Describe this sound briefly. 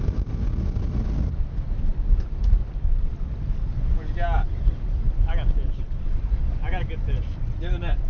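Wind buffeting the microphone on an open boat, a loud, steady low rumble.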